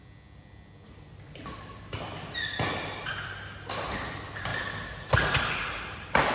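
Doubles badminton rally: a quick series of sharp racket hits on the shuttlecock starting about a second in, echoing in the large hall.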